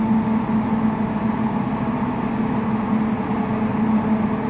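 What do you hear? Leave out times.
Cabin running noise of a Class 345 electric train in motion: a steady rumble carrying a constant hum, with fainter steady tones above it.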